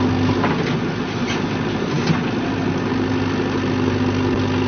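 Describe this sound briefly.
Diesel engines running steadily: a Mahindra 415 DI tractor idling close by.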